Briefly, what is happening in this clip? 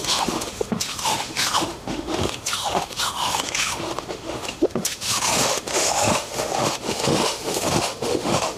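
Freezer frost being bitten and chewed: dense, crackly crunching of packed ice.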